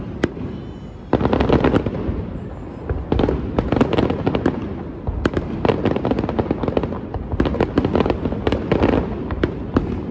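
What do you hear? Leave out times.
Fireworks display: aerial shells bursting in rapid, overlapping succession, a dense barrage of bangs and crackle.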